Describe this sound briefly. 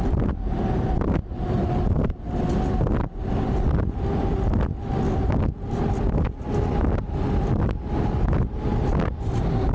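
Engine and propeller of a small aircraft running steadily in flight, with a steady droning pitch under wind noise on the microphone.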